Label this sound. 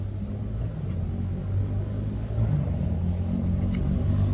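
rumble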